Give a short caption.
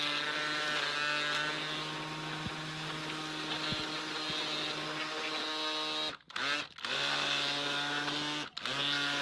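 Worx WG163 GT 3.0 20V cordless string trimmer, set up as an edger, running its electric motor with a steady whine as it cuts the grass edge along pavers.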